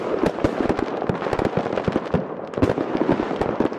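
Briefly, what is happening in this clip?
Aerial fireworks bursting without a pause: many shells going off at once, their overlapping bangs and crackles running together into one continuous barrage.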